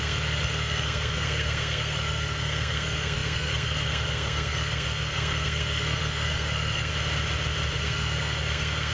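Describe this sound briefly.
Piston engine of a small aircraft running steadily in cruise, heard from on board, with a constant drone and no change in pitch.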